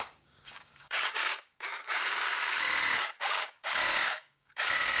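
DeWalt DCS367 20V MAX compact brushless reciprocating saw run in the hand without cutting, after a click near the start. It runs in about five short trigger pulls. The longest pull starts softer and then gets louder, and the loudest pulls carry a steady high whine.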